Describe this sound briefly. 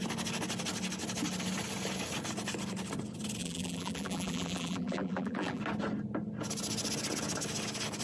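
Small bristle brush scrubbing wet, shampoo-lathered suede: a continuous scratchy brushing with a few brief breaks.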